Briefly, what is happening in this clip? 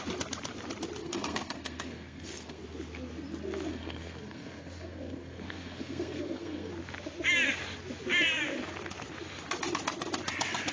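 A flock of domestic pigeons cooing, with wing flapping and many quick sharp ticks throughout.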